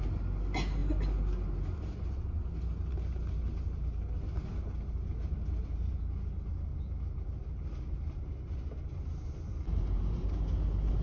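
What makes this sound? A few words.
bus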